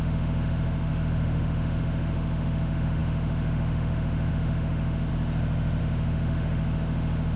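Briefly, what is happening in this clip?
An engine idling steadily at an even pitch.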